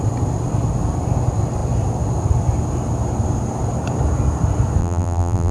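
Crickets chirring in a steady, unbroken high drone, over a steady low rumble.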